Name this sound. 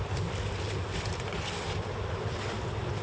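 insects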